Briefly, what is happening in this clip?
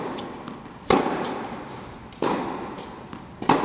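Tennis balls struck by rackets and bouncing on the court in a rally.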